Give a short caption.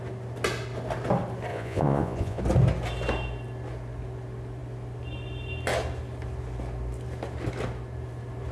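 A cardboard product box being handled and turned over by hand.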